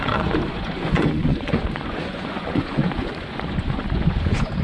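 Steady rumble of wind and boat noise at sea, with scattered knocks and clicks from a fishing rod being handled in its metal rod holder, and one sharp click near the end.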